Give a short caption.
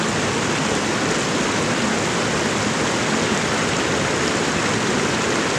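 Small rocky forest creek rushing and splashing steadily over stones in little cascades.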